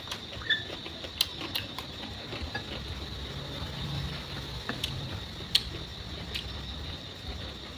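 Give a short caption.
A person chewing and crunching raw cucumber and lettuce close to the microphone: a steady stream of small crisp crunches and wet mouth sounds.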